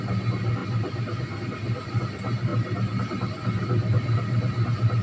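Steady low mechanical hum in the room, with faint strokes of a marker writing on a whiteboard.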